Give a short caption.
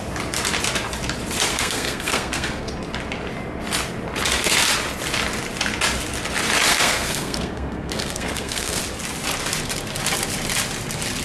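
Parchment paper crinkling and rustling as donuts are handled and unwrapped on a plate.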